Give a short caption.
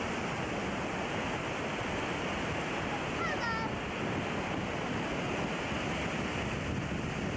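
Waterfall on the Yellowstone River heard close at the brink: a steady, even rush of falling water that does not let up.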